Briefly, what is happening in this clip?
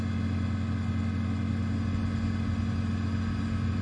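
Tractor engines running under load with a trailed forage harvester cutting silage, a loud steady low drone.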